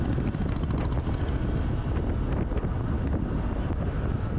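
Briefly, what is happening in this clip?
A vehicle travelling along a road: steady engine and road rumble, with faint engine tones drifting slowly up and down in pitch.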